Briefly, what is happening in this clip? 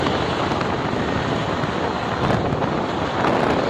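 Wind rushing over the microphone of a moving motorcycle, with road and engine noise beneath.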